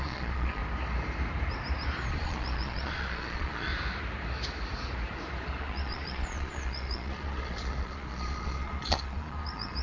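Outdoor ambience with birds calling: short groups of high chirps repeat every few seconds over a low steady rumble. There is a single sharp click about nine seconds in.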